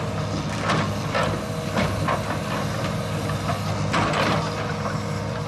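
Diesel engine of a tracked log loader running steadily, with several sharp, irregular knocks and clunks as its grapple handles logs.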